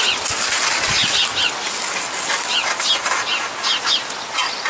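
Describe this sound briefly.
Birds chirping: many short high chirps and a few quick falling whistles, scattered throughout.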